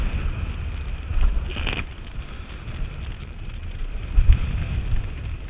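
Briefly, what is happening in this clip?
Wind buffeting the action camera's microphone over the rush and splash of water past a windsurf board sailing at speed through chop.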